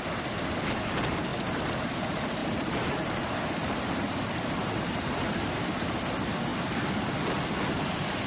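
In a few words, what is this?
tiltrotor aircraft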